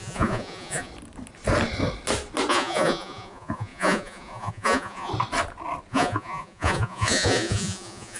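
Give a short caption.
Hand metal snips cutting a coated sheet-metal roofing panel: a rapid, irregular series of sharp clicks and crunches as the blades bite along the line, with the loose sheet rattling.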